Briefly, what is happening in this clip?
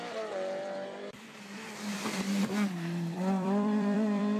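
Rally cars driven flat out, the first a Mk2 Ford Escort, engines revving hard, their pitch climbing and falling again and again through gear changes and braking for a corner. Several loud passes close by.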